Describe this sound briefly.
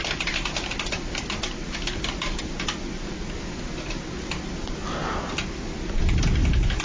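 Typing on a computer keyboard.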